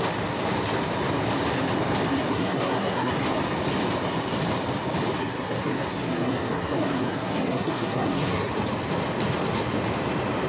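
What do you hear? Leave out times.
Vintage passenger carriages rolling past on steel rails, their wheels clicking over the rail joints with a steady rumble.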